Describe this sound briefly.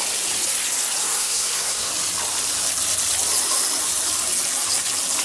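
Garden hose spray gun jetting water onto a plastic Waste Hog container and the paving: a steady hiss and splash of spray rinsing off the cleaning foam.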